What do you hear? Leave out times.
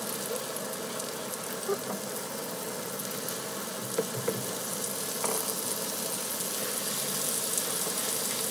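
Raw ground-pork hamburger patties frying in hot fat in a pan: a steady sizzle that gradually gets louder as more patties go in. A few light taps sound against the pan along the way.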